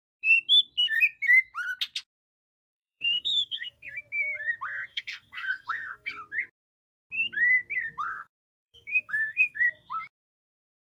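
White-rumped shama singing: four short bursts of quick, sliding whistled notes with silent pauses between, and a few sharp clicking notes mixed in.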